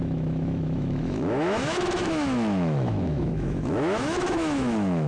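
Motorcycle with an SC Project slip-on exhaust idling, then revved twice, the note climbing and sinking back over about two seconds each time.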